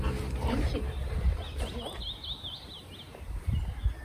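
Low rumble of wind on the microphone outdoors. Near the middle a small songbird sings a rapid, high, up-and-down trill for about a second. A faint short pitched sound comes in the first second.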